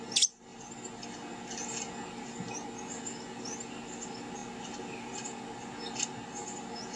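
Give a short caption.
Carolina wren chirping: many short, high chirps in quick loose clusters, over a low steady hum.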